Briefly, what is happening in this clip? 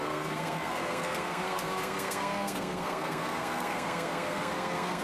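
Rally car engine heard from inside the cabin under hard acceleration. The pitch climbs steadily through the gears.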